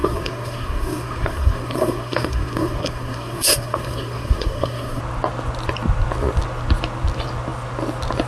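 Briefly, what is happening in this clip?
Close-up eating sounds: chewing, with scattered small clicks of chopsticks scraping and tapping a plastic bowl.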